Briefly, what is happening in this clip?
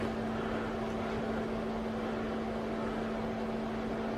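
Steady room background hum with a constant low tone, unchanging throughout.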